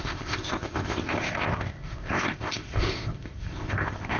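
Paper and packaging being handled and rustled, in an irregular run of crinkles and light clicks, the loudest about two seconds in.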